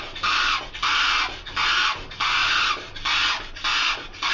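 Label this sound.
razor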